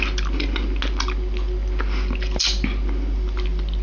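Mouth sounds of sucking and chewing a hard salty-liquorice candy wheel: faint scattered wet clicks, with one sharp louder click about two and a half seconds in.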